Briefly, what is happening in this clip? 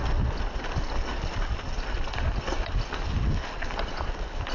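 Raleigh Ascent mountain bike rolling along a dirt road: tyres crunching over loose dirt, with frequent sharp clicks and rattles from the bike over bumps. Wind rumbles on the microphone.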